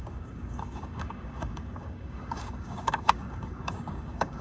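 Small plastic clicks and rubbing as fingers work a plastic cap into a car tail light housing, trying to seat it so it snaps in, over a steady low hum.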